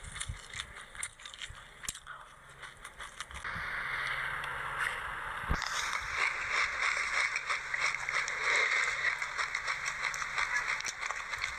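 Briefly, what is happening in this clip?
Dry sesame seeds being chewed close to the microphone: dense small crunches and crackles, with a spoon scraping through the seeds.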